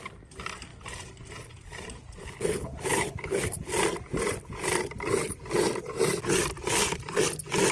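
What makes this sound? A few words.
butter churn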